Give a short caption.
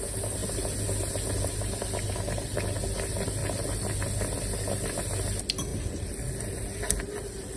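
Yeast doughnuts frying in hot oil in a saucepan.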